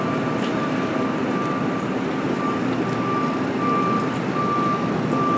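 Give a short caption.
A distant vehicle's engine humming steadily, with a high beep repeating over and over with short gaps, like a reversing alarm. A few faint high clicks come and go.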